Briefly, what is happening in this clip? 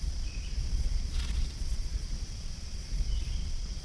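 Steady high-pitched insect drone over a low rumble on the microphone, with a few faint ticks.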